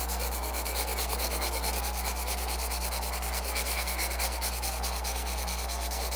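Colored pencil shading on paper: rapid, even back-and-forth strokes scratching steadily, several a second.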